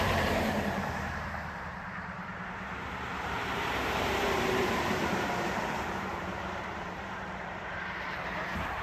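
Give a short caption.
Highway traffic with semi trucks and cars passing.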